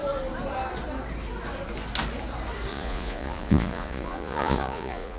Ren Min Rd.Shanghai - walking in the Street
Roadside Market, Indoor market, Binaural recordings, Zoom H6+ Soundman OKM II